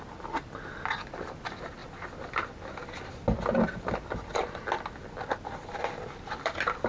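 Accessories being taken out of a small camera box by hand: scattered crinkling, rustling and clicking of packaging, with a couple of dull knocks.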